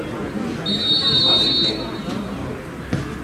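A referee's whistle is blown once, a steady high blast about a second long, signalling that the free kick may be taken. About two seconds later there is a single sharp thud as the football is kicked, with voices talking in the background.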